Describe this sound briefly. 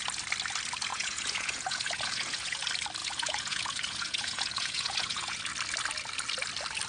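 Water trickling and splashing from a clay pot over rocks into a small pool, a little garden waterfall.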